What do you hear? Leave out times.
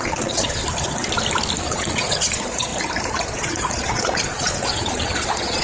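Small stone fountain running: a single jet of water splashing steadily back into its scalloped stone basin.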